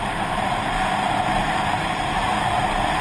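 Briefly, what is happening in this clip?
Snowmobile running steadily at trail speed, engine and track noise mixed with wind rushing over the helmet-mounted microphone.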